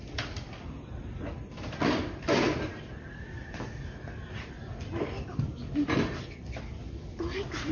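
A stacked pair of speaker cabinets on a metal stand being set down on a tiled floor: two heavy knocks close together about two seconds in, with a few lighter knocks and bumps around them.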